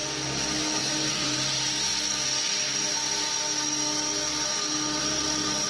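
Radio-controlled model helicopter, an Align T-Rex 600 in an Airwolf scale body, in flight: a steady, constant high whine over a continuous running noise.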